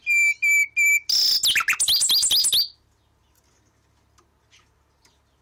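Caged nightingale singing close up: a string of repeated piping whistles, about three a second and growing louder, breaks into a loud, rapid run of sweeping notes and rattling clicks that stops about two and a half seconds in.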